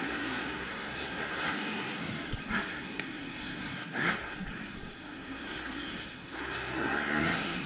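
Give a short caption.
Dirt bike engine revving up and falling back again and again as the bike is ridden through turns and over bumps, heard close from the rider's helmet with wind noise on the microphone.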